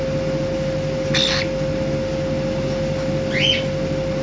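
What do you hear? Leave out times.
Cockatiels giving a few short chirps, one of them rising, and two brief raspy calls, over a steady faint electrical tone in the room.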